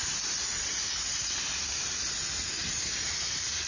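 Aerosol can of non-stick cooking spray hissing in one long, steady spray onto parchment paper lining a baking pan.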